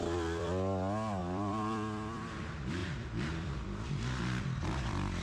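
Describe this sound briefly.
Dirt bike engines revving up and down as riders work the throttle.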